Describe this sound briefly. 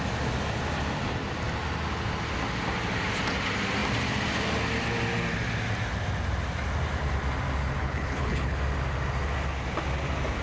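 Busy city street traffic: a steady rumble of engines and tyres from passing cars, vans, trucks and buses.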